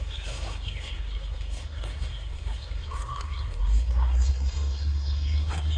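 Birds chirping and whistling in short, scattered calls, over a low rumble that grows louder about four seconds in.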